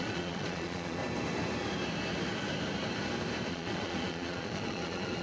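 Heavy-duty vertical turret lathe running, its large table turning a workpiece under the cutting tool: a loud, steady mechanical noise with faint high whining tones held through it.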